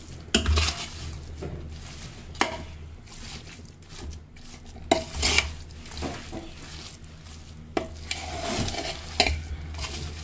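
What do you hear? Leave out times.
Metal spatula stirring and scraping a crumbly pinni mixture in a pan with ghee, with scattered scrapes and knocks against the pan and a light sizzle. A steady low hum runs beneath.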